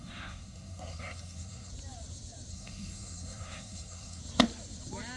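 One sharp pop a little past halfway through: a pitched baseball smacking into the catcher's leather mitt. Spectators' voices call out faintly before it and shout just after it, over a low steady rumble.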